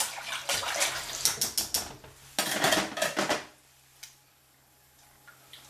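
Spoon scraping and clinking against a cooking pot while stirring thick tomato sauce: a run of clicks and scrapes for about four seconds, then it stops, leaving only a low steady hum.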